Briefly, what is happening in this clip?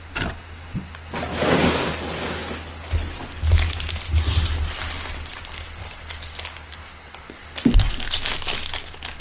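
Foil wrappers of Panini Mosaic basketball card packs being torn open and crinkled by hand, with irregular crackles and light handling knocks.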